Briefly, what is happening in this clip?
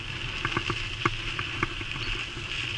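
Bicycle rolling fast along a dirt and gravel trail: steady tyre and drivetrain noise with a hissing buzz, and scattered clicks and rattles as the bike goes over bumps.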